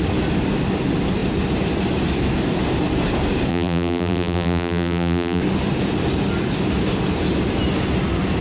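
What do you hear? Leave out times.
A New York City subway 2 train car running along an elevated track, heard from inside the car: a steady, heavy rumble of wheels on rails and car noise.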